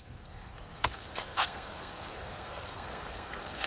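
Night insect chorus: crickets trilling on one steady high pitch, with short bursts of higher buzzing about every second or so. A few sharp clicks come about a second in and again near the end.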